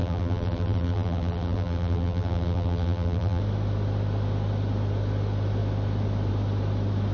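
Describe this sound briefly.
Stinson 108 light aircraft's piston engine and propeller running steadily in cruising flight, a loud, even, low-pitched drone.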